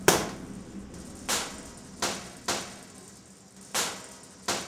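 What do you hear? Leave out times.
Kitchen work at a counter.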